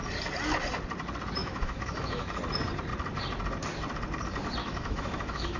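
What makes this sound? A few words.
bird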